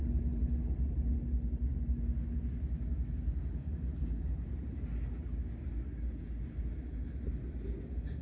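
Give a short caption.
BNSF GE ES44 freight locomotives sounding a multi-chime air horn.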